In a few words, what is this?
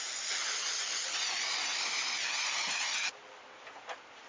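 spray can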